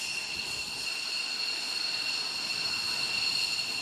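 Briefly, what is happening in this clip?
F-16 fighter's jet engine running on the ground with a steady high-pitched whine over a rushing noise.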